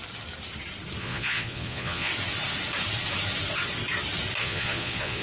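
Food sizzling as it fries in a pan, stirred with a spatula that clicks and scrapes against the pan at irregular moments.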